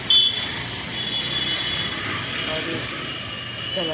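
Street traffic: a steady rumble of vehicle engines on a busy town road. A brief knock comes about half a second in, followed by a thin, steady high-pitched whine.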